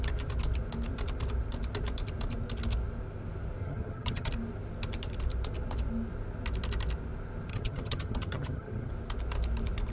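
Typing on a computer keyboard: bursts of rapid key clicks with short pauses between words, including a brief pause about three seconds in.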